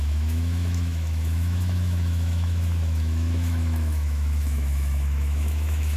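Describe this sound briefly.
Shaktiman truck's diesel engine pulling a full load of firewood up a rough dirt track at crawling speed, a loud, steady low drone whose pitch rises and dips slightly as the driver works the throttle.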